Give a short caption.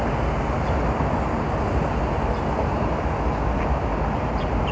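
Steady traffic noise from the elevated expressway running beside and over the harbourfront.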